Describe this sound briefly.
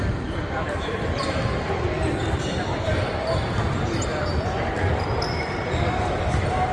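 Basketball bouncing on a hardwood gym floor, with short high squeaks and indistinct voices in the gym.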